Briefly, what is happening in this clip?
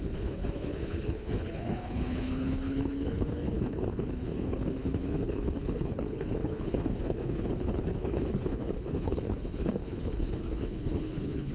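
Honda CB600F Hornet's inline-four engine under way, revving up and easing off again and again as it pulls through the gears, over road and wind noise.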